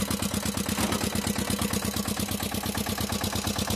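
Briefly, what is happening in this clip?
Pasquali 991 tractor's diesel engine running steadily, a rapid even firing beat with a low hum.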